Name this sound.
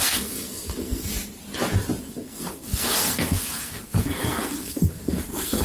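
footsteps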